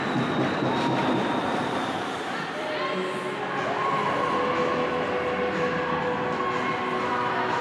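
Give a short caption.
Ice hockey game sounds in a rink.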